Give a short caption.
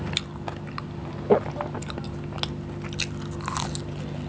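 Close-miked eating sounds: a person chewing food eaten by hand, with frequent short wet mouth smacks and clicks, over a steady low hum.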